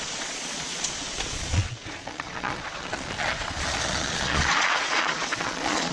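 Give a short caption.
Mountain bike tyres rolling over loose gravel and stones on a descent, with steady wind noise on the microphone and many short knocks and rattles from the bike over bumps.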